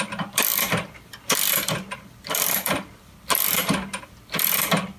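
Socket ratchet wrench tightening a half-inch nut: five ratcheting strokes, each a short run of clicks, about a second apart.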